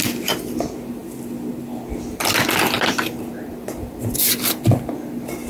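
Paintbrush scrubbing and dabbing acrylic paint onto fabric: a few short scratchy strokes, the longest run about two and a half seconds in, and a soft knock about four and a half seconds in.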